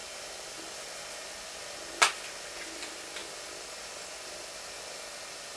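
A single sharp plastic click about two seconds in as a hand-cream tube is opened and its cap handled, followed a little later by a fainter tick, over quiet room tone.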